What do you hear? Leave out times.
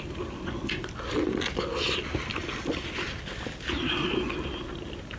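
Close-miked biting and chewing of a sauce-coated boiled corn cob, with wet mouth sounds and sharp clicks scattered through.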